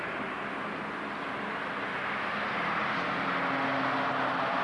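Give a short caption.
Car engine running steadily.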